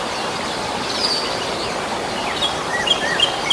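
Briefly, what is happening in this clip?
Outdoor summer ambience: songbirds singing repeatedly.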